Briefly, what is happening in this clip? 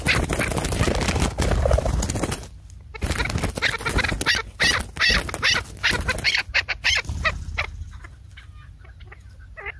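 Chukar partridges calling in a fast run of repeated clucking notes.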